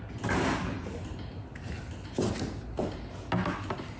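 Clear plastic pinball ramp being handled and set down into its recess on the wooden playfield: a series of light knocks and clatters, with the loudest pair near the end.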